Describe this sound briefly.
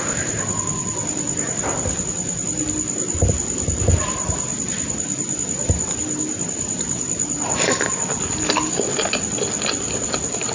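Close-up eating sounds of someone chewing curry and cauliflower rice.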